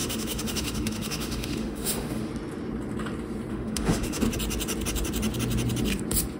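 Scratch-off lottery ticket having its coating scratched away in quick, closely repeated strokes, with a single sharper tap about three and a half seconds in.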